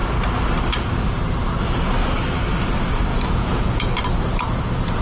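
A wrench clinking against a metal air-line fitting: a single sharp click about a second in and a quick run of clicks around four seconds in, over a steady background hiss.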